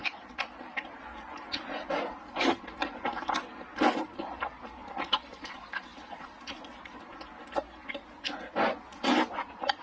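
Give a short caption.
Slurping and chewing of thick sweet potato starch noodles: many short wet clicks, sucks and smacks at an irregular pace, with louder slurps here and there.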